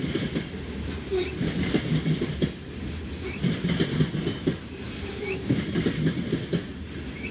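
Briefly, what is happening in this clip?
Loaded covered hopper cars of a grain train rolling slowly past.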